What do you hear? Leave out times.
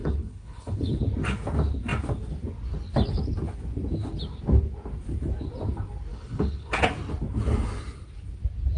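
A microfiber towel being wiped over a painted car fender panel to take isopropyl alcohol off the freshly polished paint. It makes soft, irregular rubbing and handling noises with scattered small knocks over a steady low rumble.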